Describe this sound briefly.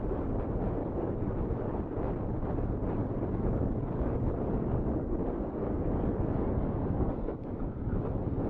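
Motorcycle engine running under way with heavy wind rush on the camera microphone.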